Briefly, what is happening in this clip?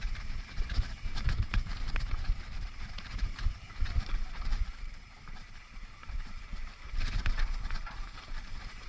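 Mountain bike riding fast down a dirt forest singletrack. Wind buffets the camera's microphone in gusts, with tyre noise over dirt and leaves and frequent short rattles and clicks from the bike over bumps.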